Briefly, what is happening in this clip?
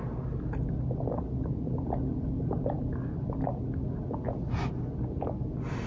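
Close-up mouth sounds of a person chewing and swallowing food.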